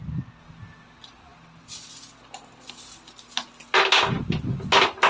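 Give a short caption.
Handling noise of a large plastic action figure being gripped and moved on a tabletop.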